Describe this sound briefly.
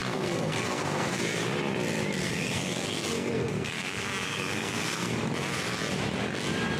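Flat-track racing motorcycle engines revving hard without a break, the pitch swinging up and down.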